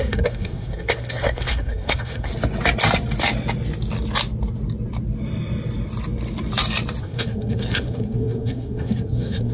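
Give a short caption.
Scattered sharp clicks and short scrapes of a hand tool and gloved hands working the screws and plastic distributor cap on a Honda CRX distributor, over a steady low hum.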